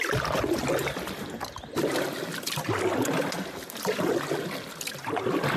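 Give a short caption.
Canoe paddle strokes in calm water, each stroke splashing and trickling off the blade, in a steady rhythm of repeated swells.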